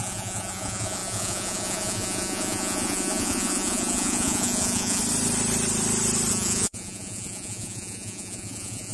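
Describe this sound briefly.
Tractor-driven air compressor running steadily, the Mahindra 475 DI tractor's diesel engine chugging underneath, with a loud hiss of compressed air blasting from the hose nozzle. The mix changes abruptly several times.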